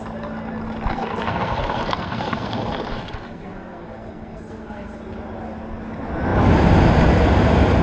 Soundscapes > Nature
Birds, Waves, Piano, Water, Voices - Biennale Exhibition Venice 2025
A mix of birds, waves, piano, water and voices. Very nice sound, rich and unexpected (to me). Sound recorded while visiting Biennale Exhibition in Venice in 2025 Audio Recorder: Zoom H1essential
ambience, biennale, bird, birds, exhibition, field-recording, nature, people, piano, talking, venice, voices, water, waves